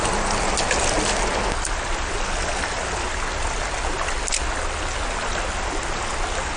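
Steady rush of flowing creek water, with a few light ticks, the clearest about halfway through.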